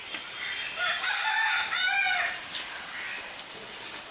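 A rooster crowing once, starting about a second in and lasting about a second and a half.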